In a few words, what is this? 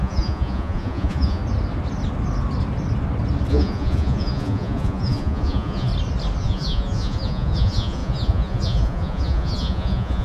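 bird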